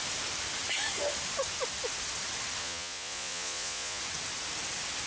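Heavy thunderstorm rain pouring steadily, a dense even hiss. A click and a few short chirps come about one to two seconds in.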